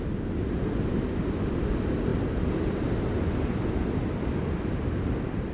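Ocean surf breaking on the beach: a steady, deep wash of noise with no pause.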